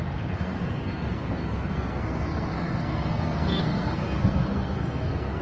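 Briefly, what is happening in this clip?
Road traffic at a busy junction: motor scooters, auto-rickshaws, cars and a city bus going by in a steady wash of engine and tyre noise, with a few brief sharper sounds.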